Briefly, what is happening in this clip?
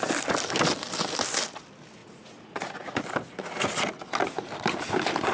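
Shrink-wrapped cardboard mini-boxes of trading cards being taken out of their display box and set down on a table: irregular rustling, scraping and knocks.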